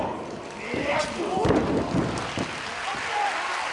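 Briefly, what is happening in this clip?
Pro-wrestling strikes.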